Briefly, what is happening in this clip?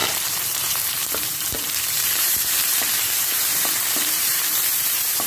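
Sliced onions sizzling as they fry in hot oil in a kadai on a medium flame. A wooden spatula stirs them, with scattered short clicks and scrapes against the pan.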